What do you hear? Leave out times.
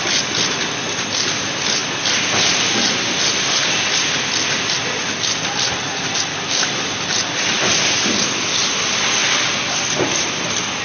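Bottle-labelling machine running: a steady, loud hiss with a dense, irregular light clatter of many small clicks.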